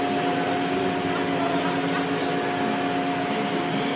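A steady mechanical hum with a few constant tones over an even hiss.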